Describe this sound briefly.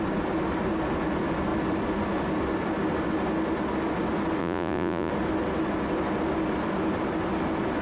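Cab noise of a 1948 Swedish class Hg electric locomotive under way: its noisy cooling fans run with a loud steady whine over the rumble of the ride.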